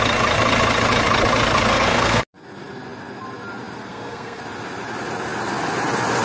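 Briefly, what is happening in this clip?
Heavy diesel trucks driving past one after another, their engines running under load, in several short clips cut together so the sound changes abruptly a few times.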